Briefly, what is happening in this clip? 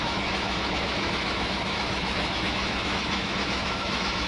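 Sawmill bandsaw machinery running steadily, with a constant high whine over the machine noise.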